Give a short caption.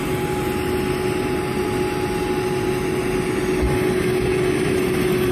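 A motor running steadily at one even pitch, over a broad rushing background.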